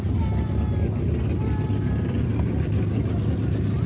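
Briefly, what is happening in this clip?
Drag-racing cars' engines running loudly at the starting line as a steady low drone.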